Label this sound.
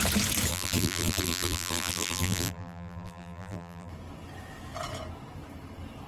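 water tap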